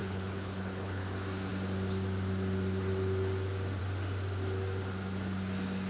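Steady low hum with a few held tones and a faint hiss in a quiet room.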